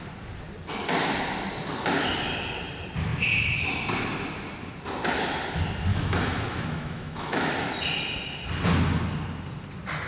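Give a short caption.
Squash rally.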